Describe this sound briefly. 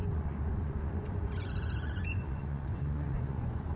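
Parking-lot traffic: a steady low engine and tyre rumble as a car drives slowly past.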